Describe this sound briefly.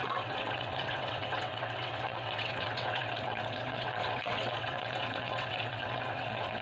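Small homemade plastic-bottle fountain running: water trickling and splashing steadily into the jar, with a low steady hum from its small motor pump.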